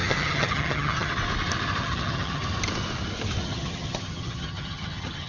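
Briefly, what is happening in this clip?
1/10-scale electric RC crawler driving over rock, its 5-slot brushed motor and drivetrain whining steadily while the tyres make small scattered clicks on the grit, over a low rumble.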